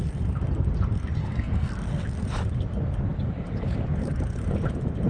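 Wind rumbling on the microphone, a steady low buffeting, with a few faint clicks above it.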